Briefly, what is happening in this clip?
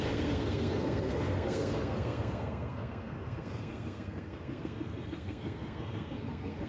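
Double-stack container well cars of a freight train rolling past.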